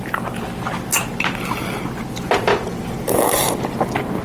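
Close-up eating sounds: people biting into and chewing pan-fried buns (shuijianbao), with a few small clicks scattered through. A louder bite comes about three and a half seconds in.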